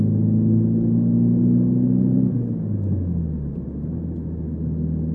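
Car engine and road noise heard from inside the cabin while driving. The engine note rises slightly, then drops to a lower steady note about halfway through.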